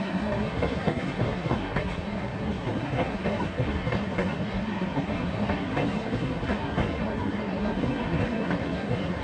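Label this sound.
train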